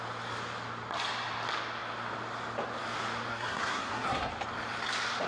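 Ice hockey play around the goal: skates scraping on the ice over a steady low hum, with several sharp clacks of sticks and puck.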